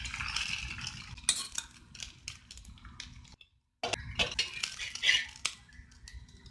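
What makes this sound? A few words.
cookware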